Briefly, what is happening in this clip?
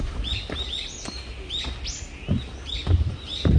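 Small birds chirping.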